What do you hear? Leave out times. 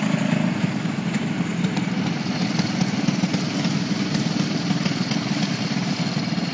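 Small go-kart engines running steadily at low speed, a continuous hum, as two winged dirt-track karts roll slowly around the oval.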